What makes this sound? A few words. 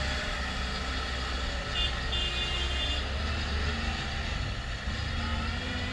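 wheel loader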